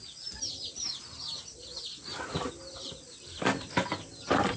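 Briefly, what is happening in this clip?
Chickens clucking, over a dense run of high chirps.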